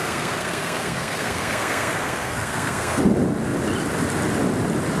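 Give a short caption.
Torrential wind-driven rain of a severe thunderstorm pouring down, with strong wind gusting across the microphone; a steady, dense roar of rain and wind.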